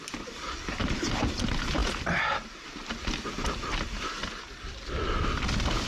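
Mountain bike rattling down a slick, muddy trail: a dense run of sharp knocks and clatter from the bike over rough ground, with a steady low rumble underneath.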